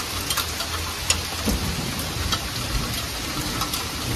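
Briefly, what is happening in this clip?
Steady rain falling on trees and a wooden deck.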